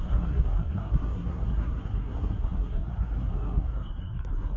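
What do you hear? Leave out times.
Airflow rushing and buffeting over the microphone of a camera carried on a flying RC model plane: a steady, dense rumble of wind noise.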